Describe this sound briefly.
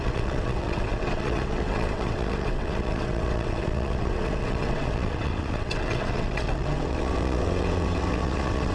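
Polaris RZR side-by-side engine running under way, with wind and road noise on the open cab.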